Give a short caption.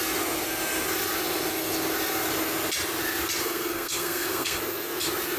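Oxy-fuel cutting torch hissing steadily as it cuts circular griddle blanks out of a steel plate.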